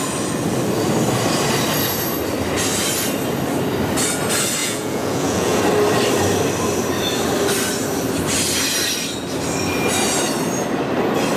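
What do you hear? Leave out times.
Double-stack intermodal container train rolling past close by: a steady loud rumble and rattle of the cars, with short high-pitched wheel squeals and repeated sharp clicks and clanks throughout.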